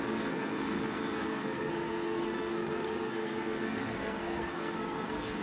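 Steady mechanical hum with a few faint steady tones, unchanging throughout.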